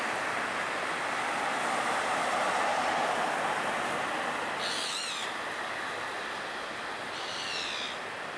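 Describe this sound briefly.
Jet engines of a Boeing 777-200 running at taxi power, a steady rushing noise that swells and fades a few times.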